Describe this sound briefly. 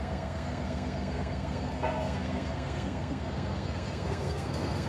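Freight train passing close by, led by a Union Pacific diesel locomotive: steady rumble of the engine and wheels on the rails, with a fast rhythmic clatter and thin steel wheel squeal as boxcars and tank cars roll past.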